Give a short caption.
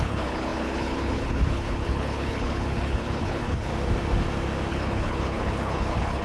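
KTM 890 Adventure's parallel-twin engine under way.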